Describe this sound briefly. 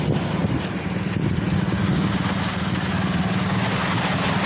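Continuous rumble of wind on the microphone and road noise while riding a bicycle, with traffic going by.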